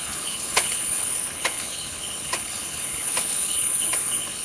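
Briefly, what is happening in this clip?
Steady insect chorus: a high continuous trill over a lower, rapidly pulsing chirp.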